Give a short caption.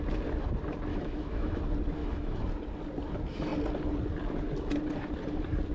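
A mountain bike riding a dirt trail: tyre rumble and wind on the microphone, with scattered knocks and rattles from bumps. A steady hum runs under it.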